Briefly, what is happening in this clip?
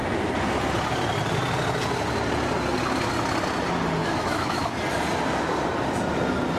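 English Electric Class 37 diesel locomotive, with its V12 engine, running past close by and pulling its coaches through the platform.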